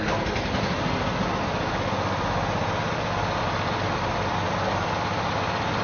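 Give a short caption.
Small petrol engine of a car-wash pressure-washer pump running.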